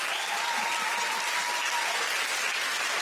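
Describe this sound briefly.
Audience applauding, a dense steady clapping that keeps up without a break.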